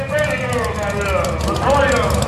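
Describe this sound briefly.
A drag-race car's engine idling with a steady low rumble, with people's voices talking over it.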